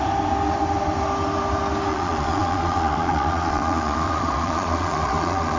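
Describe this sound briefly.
Tractor engine and towed pumpkin harvester running steadily in the field, with a few steady whining tones held over the machinery noise.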